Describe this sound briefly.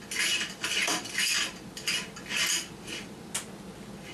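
Glass of a 42-inch LG Philips plasma panel giving a scatter of sharp irregular clicks and glassy clinks, a sign of the panel cracking under stress after the high-voltage run.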